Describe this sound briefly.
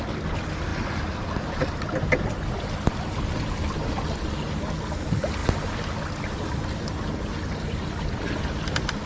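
Water washing steadily along the wooden hull of a small lug-rigged Venetian sailing boat under way, with wind on the microphone and a few faint ticks.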